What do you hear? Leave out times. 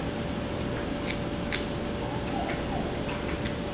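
Small puppy gnawing a hard Turkey Chew dog treat held in a hand.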